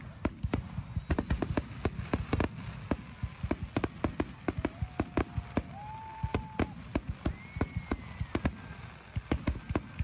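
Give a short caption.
Aerial fireworks display going off.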